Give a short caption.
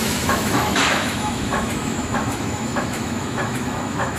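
Plastic bag making machine running.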